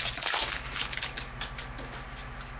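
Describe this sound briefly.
Trading card packs being handled and opened: wrappers crinkling and tearing.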